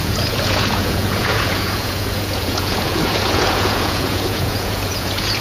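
Small waves lapping and washing against the rocks of the shore, in soft swells every second or so, over a steady low hum.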